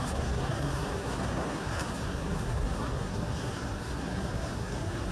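Wind on the microphone over the steady wash of surf, with no clear engine tone.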